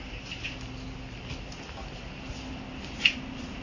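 Convenience-store room tone: a steady low hum with scattered faint clicks and taps, and one sharp click a little after three seconds in.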